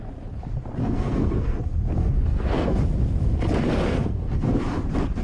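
Wind rushing over the microphone of a skier going downhill, with skis hissing and scraping across the snow in repeated surges; it grows louder about half a second in as speed picks up.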